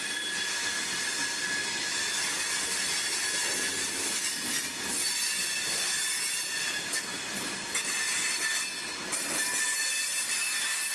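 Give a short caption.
Loaded steel coke hopper cars of a heavy freight train rolling past, loud and steady. The wheels squeal in several thin, high, steady tones.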